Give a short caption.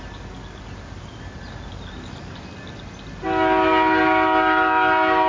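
Canadian Pacific diesel locomotive's air horn sounding for a grade crossing. It gives two long blasts.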